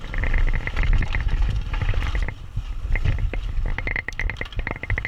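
GT Force X Expert full-suspension mountain bike riding fast down a dirt singletrack: tyres rumbling over the trail with wind buffeting the microphone, sharp clicks and rattles from the bike over bumps, and quick runs of high ticking from the rear hub as the rider coasts.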